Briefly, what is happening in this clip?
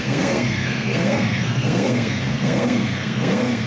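Car engines running and revving, over a steady low hum.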